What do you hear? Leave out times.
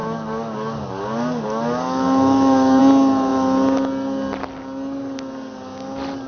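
Arctic Cat snowmobile engine running through powder.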